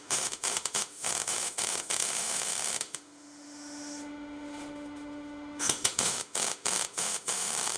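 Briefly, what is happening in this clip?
Electric welder laying short bursts of weld to fill holes and cracks in thin sheet steel.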